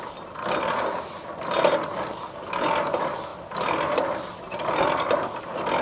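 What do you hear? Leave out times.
Semi-trailer landing gear being hand-cranked in high gear to raise the legs.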